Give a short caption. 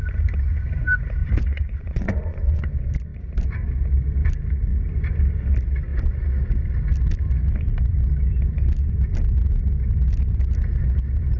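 Wind rumbling across the microphone of a camera on a moving bicycle, with frequent clicks and rattles from the bike and its handlebar bag over the pavement.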